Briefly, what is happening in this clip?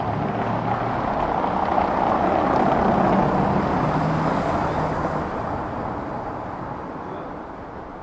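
A car driving slowly past on a cobblestone street.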